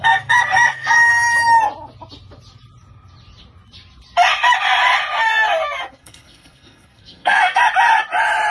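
Gamefowl roosters crowing: three loud crows, each about a second and a half long, with faint clucking in the gaps.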